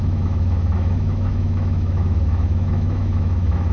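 Engine of a KITT replica car idling steadily, heard from inside the cabin as an even low hum.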